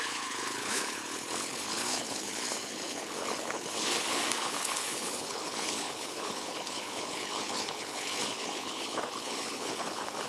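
Honda 250EX ATV's single-cylinder four-stroke engine running at a fairly even pace under way, mixed with tyre noise on gravel and dirt.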